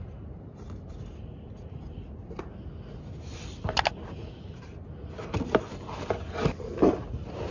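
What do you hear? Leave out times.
Packaging handled by hand: a cardboard box, paper inserts and a cloth dust bag rustling and crinkling, with scattered sharp taps and clicks.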